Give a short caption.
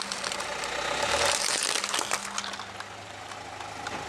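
A car's tyre rolling over plastic toys and crushing them.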